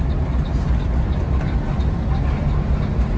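Intercity bus engine and road noise heard from inside the cabin while driving: a steady low rumble, with faint ticking about three times a second.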